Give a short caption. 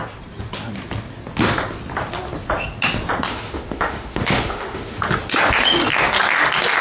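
Table tennis rally.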